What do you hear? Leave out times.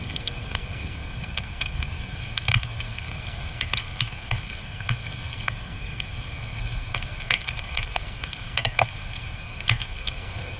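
Scattered sharp ticks of raindrops striking the camera housing.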